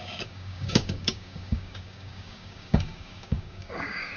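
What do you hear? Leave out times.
Scattered metallic clicks and knocks of wrenches and a bearing puller being worked, as the puller's forcing screw is turned to draw the bearing race off a motorcycle steering stem.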